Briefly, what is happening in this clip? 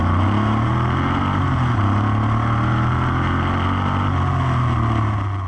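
LS1 5.7 L V8 engine running steadily, its serpentine belt driven over a newly fitted Katech billet solid belt tensioner, with no belt misalignment found.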